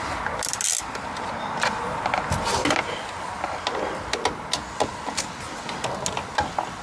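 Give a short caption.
Hand socket ratchet with a Torx T-30 bit clicking as it backs out a screw at the back of a steering wheel hub.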